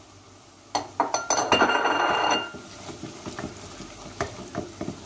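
Diced raw chicken frying in hot oil with onion and carrot in a stainless steel pot, stirred with a wooden spoon. About a second in there is a loud burst of sizzling and spoon knocks on the metal pot with a brief ringing, which settles after about a second and a half into quieter, repeated stirring taps and scrapes.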